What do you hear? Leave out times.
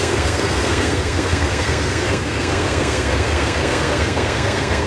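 A long string of open-top freight cars rolling past steadily. Steel wheels rumble on the rail, with a continuous clickety-clack of wheels over rail joints.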